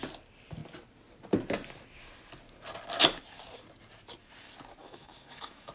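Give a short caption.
Cardboard lava-lamp box being handled and opened: irregular rustling, scraping and tearing of the packaging, with a few sharp knocks.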